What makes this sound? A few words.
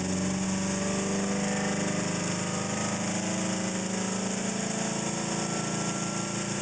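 electric motor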